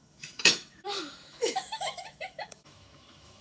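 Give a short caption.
Spoons and forks clinking and scraping on ceramic plates while eating, a few sharp clinks standing out.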